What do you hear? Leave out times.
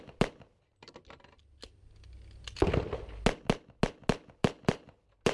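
Pistol shots fired rapidly during a practical shooting course of fire.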